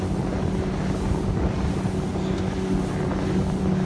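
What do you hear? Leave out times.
Boat engine running at a steady cruising speed, with a constant low hum and the rush of wind and water as the hull moves.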